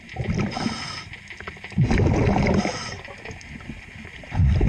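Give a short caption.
Scuba diver breathing through a regulator underwater.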